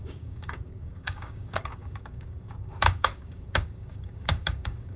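Plastic memory-access cover being pressed and snapped into place on the underside of a laptop: a series of sharp plastic clicks, the loudest pair about three seconds in.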